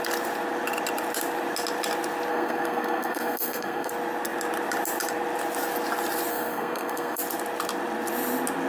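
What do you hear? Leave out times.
Small screws being tightened down on an X-class drone frame by hand: scattered light clicks and ticks of the tool and parts, over a steady hum.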